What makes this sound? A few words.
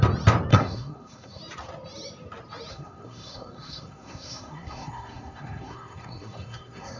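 roof handling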